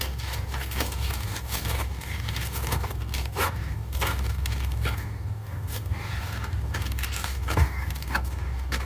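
Gloved hand working the plastic speed levelers on the outlet pipes of a concrete septic distribution box, making scattered small clicks and scrapes with one sharper knock near the end, over a steady low rumble. The levelers are being turned to even out the effluent flow between the drain-field lines.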